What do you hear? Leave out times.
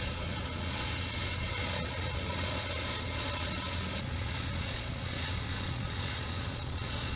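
Manual chain hoist being hauled to lift a heavy cast turret gun mount, its chain rattling and its ratchet clicking steadily.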